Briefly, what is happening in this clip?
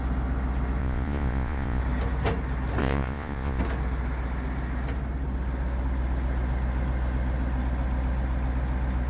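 Diesel engine of a Wirtgen W1900 cold milling machine running steadily, with a few sharp metallic knocks from the machine.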